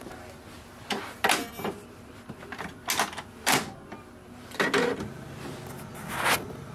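Canon PIXMA MG3640S inkjet printer's plastic ink cartridge chamber door and front covers being closed by hand: a series of sharp plastic clicks and knocks, the loudest about three and a half seconds in.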